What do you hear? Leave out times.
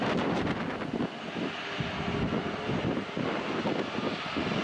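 Boeing 767-200 twin jet engines spooling up for takeoff.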